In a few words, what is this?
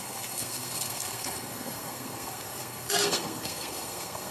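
cooking pot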